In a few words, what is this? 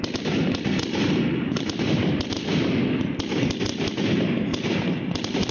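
fireworks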